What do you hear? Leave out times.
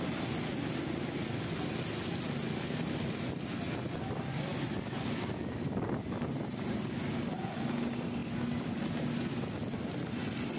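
Heavy rain pouring steadily, with traffic on a wet road: auto-rickshaw and motorcycle engines running and tyres hissing through standing water.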